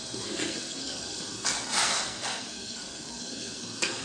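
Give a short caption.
Bori (sun-dried lentil dumplings) and pieces of bhola fish frying in hot oil: a steady sizzle, with a metal spatula scraping and now and then knocking sharply against the metal kadai as the bori are stirred.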